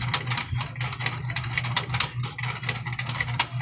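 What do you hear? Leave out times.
Dense, irregular clicks and light rubbing from a rough black stone being handled and turned in cotton-gloved fingers close to the microphone, over a steady low hum.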